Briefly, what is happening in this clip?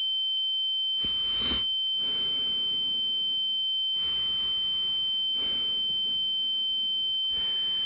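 A steady high-pitched ringing tone fades in from silence and holds.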